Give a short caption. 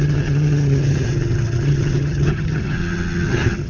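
Dirt bike engine, heard close up from the rider's helmet camera, rising and falling in pitch over and over as the throttle is opened and closed and the bike shifts through its gears.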